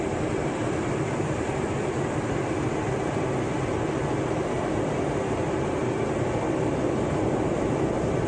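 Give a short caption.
Steady in-flight cockpit noise inside a Blue Angels F/A-18 Hornet: a constant rush of engine and airflow noise with a steady hum and faint thin high whines. It holds at the same level throughout.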